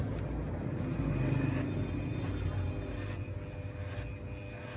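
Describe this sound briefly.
Electric hair clippers running with a steady hum while trimming short hair over a comb.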